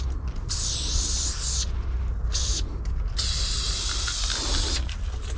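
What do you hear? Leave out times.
Aerosol spray-paint can hissing in four bursts, the third one short, as white paint is sprayed onto a freight car, over a steady low rumble.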